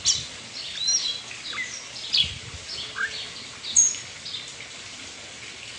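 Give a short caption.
Sabiá thrush singing.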